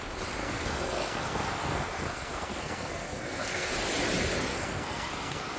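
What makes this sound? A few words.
ocean waves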